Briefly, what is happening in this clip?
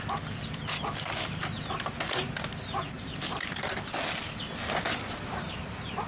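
Chickens clucking, with scattered sharp clicks and rustles throughout.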